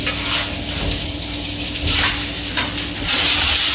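Rolled spinach and feta pies sizzling as they brown in a frying pan, with a few short clicks of a spatula against the pan and a faint steady hum underneath.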